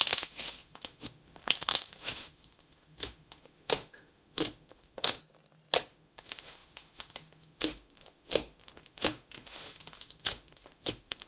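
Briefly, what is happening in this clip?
Hands kneading, folding and stretching slime, with makeup and glitter being mixed into clear slime.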